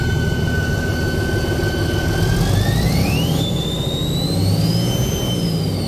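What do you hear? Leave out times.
2006 Cummins ISB 5.9L six-cylinder turbo-diesel running on a test run, a high turbocharger whine over the engine note.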